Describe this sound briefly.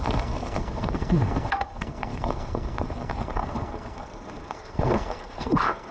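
Mountain bike riding down a rough dirt and stone trail: tyres crunching over the ground, with frequent rattles and knocks from the bike over bumps.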